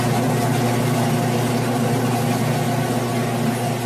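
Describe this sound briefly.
Grizzly G9972Z bench lathe running steadily as it turns a 6061 aluminium workpiece, its motor and drive humming with several steady tones while the tool peels off long stringy chips.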